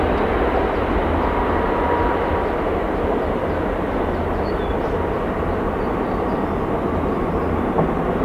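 Four Rolls-Royce Trent 500 turbofans of an Airbus A340-500 at takeoff thrust as the jet rotates and lifts off: a steady, dense jet-engine noise with a faint whine, easing slightly as it climbs away.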